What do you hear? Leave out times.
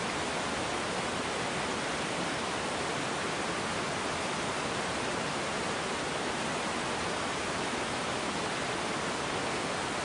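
River water pouring over a low rocky waterfall and rushing through the rapids below: a steady, unbroken rush of water.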